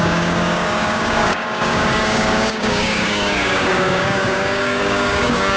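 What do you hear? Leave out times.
Classic Mini race car's engine heard from inside the cabin at racing revs.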